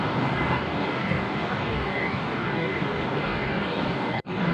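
Diesel engine of a Sinar Jaya coach running as the bus manoeuvres slowly, heard as a steady, even rumble with a haze of yard noise. The sound drops out sharply for an instant near the end.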